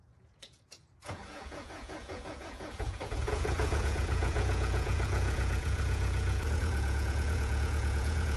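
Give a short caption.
GEHL 4840 skid steer's diesel engine being started: a couple of light knocks.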